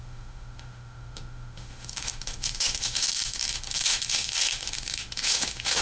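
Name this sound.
card pack wrapper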